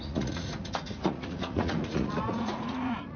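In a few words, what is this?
cattle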